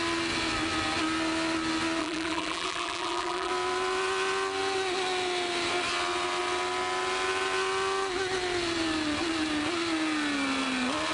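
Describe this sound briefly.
Formula 1000 race car's 1000 cc motorcycle engine running hard on track, heard from the onboard camera over wind rush. The note dips briefly at each of several gear changes.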